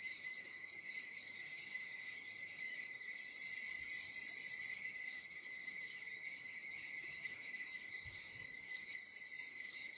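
Altar bells rung without pause by the kneeling server during the elevation at the consecration: a steady, high trilling ring that does not break.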